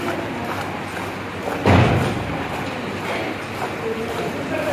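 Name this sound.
voices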